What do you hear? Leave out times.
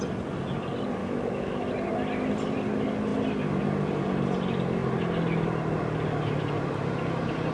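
A steady low engine drone whose pitch drifts slowly down and up, with faint bird chirps over it.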